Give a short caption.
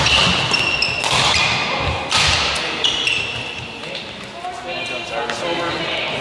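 Badminton play on an indoor court: sharp, irregular cracks of rackets hitting a shuttlecock and the thuds of players' footfalls on the court, over indistinct chatter from people in the hall.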